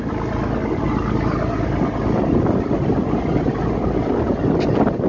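Steady running noise of a boat under way, its engine drone mixed with water rushing past the hull, with wind buffeting the microphone.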